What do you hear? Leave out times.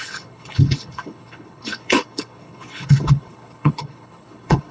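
Tarot cards handled and laid down on a cloth-covered table: a scattering of small clicks and a few soft knocks.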